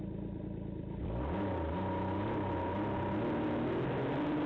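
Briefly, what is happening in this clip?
Snowmobile engine idling.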